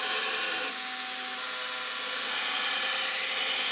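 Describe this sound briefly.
Belt grinder running.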